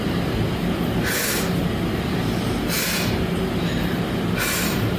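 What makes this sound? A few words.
breathing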